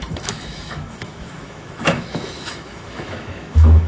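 Scattered light clicks and knocks, then two heavy, low thumps in quick succession near the end.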